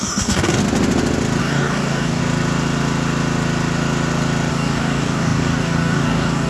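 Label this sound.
lawn tractor engine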